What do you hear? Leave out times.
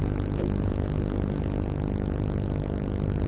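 Boat's heavy diesel engine running steadily, a low even drone.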